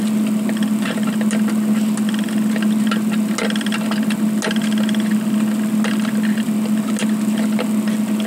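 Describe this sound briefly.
Zip ties being snipped with a small cutter on a wire paper towel holder.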